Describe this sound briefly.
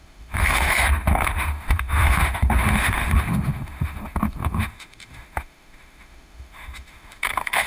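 A mountain bike riding fast down a dirt trail.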